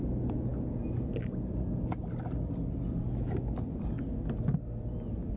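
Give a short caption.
A boat engine runs steadily at low, even revs, a continuous low hum. Small clicks and taps from handling fishing tackle are scattered over it.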